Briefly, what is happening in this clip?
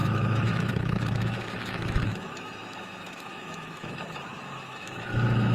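Motor vehicle engines in street traffic.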